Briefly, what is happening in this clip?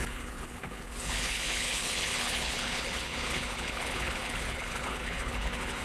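Onion-and-spice masala sizzling in hot oil in a pan.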